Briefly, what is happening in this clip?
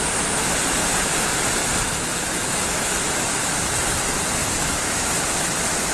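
Mountain river rapids rushing and cascading over granite boulders: a steady, loud rush of white water.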